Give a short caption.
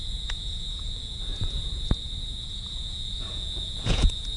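Crickets trilling steadily at night, one continuous high-pitched note.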